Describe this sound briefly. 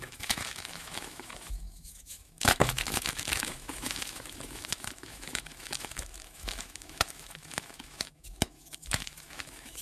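Blocks of dyed gym chalk crumbled and crushed by hand: an irregular dry crunching and crackling as the chalk breaks apart.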